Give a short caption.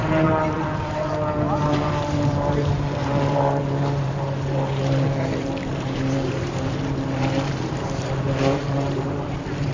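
Zivko Edge 540 race plane's six-cylinder piston engine and propeller droning steadily.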